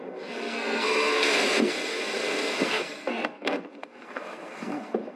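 DeWalt cordless driver running for about three seconds, driving a screw through an MDF template into the boat's fiberglass. A few short sharp clicks follow.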